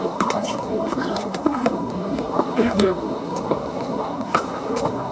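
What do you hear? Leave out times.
Sharp pops of pickleball paddles striking a plastic pickleball.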